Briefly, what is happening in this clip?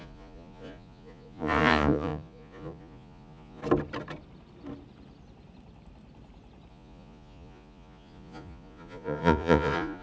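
Squirrels feeding at a wooden feeder box, making short bursts of scratchy rustling and scrabbling among the nuts and corn.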